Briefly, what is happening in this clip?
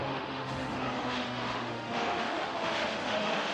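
Lockheed C-130J Super Hercules with four turboprop engines and six-blade propellers, making a low pass.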